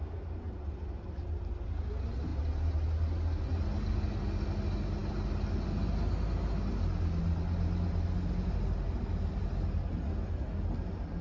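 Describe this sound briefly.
Scania K320UB city bus heard from inside the cabin while under way.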